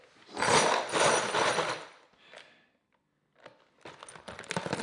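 Loose steel bolts rattling in a plastic tub as it is picked up and shaken: a dense rattle lasting about a second and a half near the start, then quick metallic clinks near the end.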